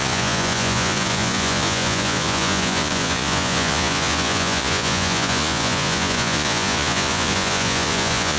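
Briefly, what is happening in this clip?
Brown floodwater pouring through the open sluice gates of a river dam and churning down a rocky channel: a loud, steady roar of rushing water. The river is in flood, with the dam full to overflowing.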